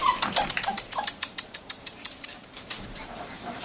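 Sheepadoodle puppies giving a few short, high whimpers in the first second or so, with quick scratching and rustling of paws on newspaper over a tile floor that dies down about halfway through.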